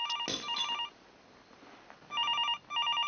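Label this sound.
telephone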